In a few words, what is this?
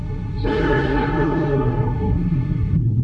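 train horn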